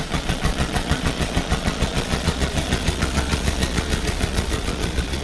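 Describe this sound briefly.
1949 John Deere B two-cylinder tractor engine running roughly on only one cylinder after its rebuild, a steady beat of firing pulses with a lot of vibration.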